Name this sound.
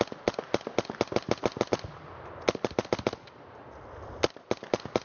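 rifle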